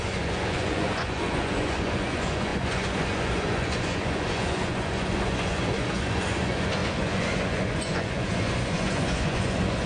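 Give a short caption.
Norfolk Southern freight train's tank cars, covered hoppers and boxcars rolling steadily past close by, a continuous rumble and clatter of steel wheels on the rails.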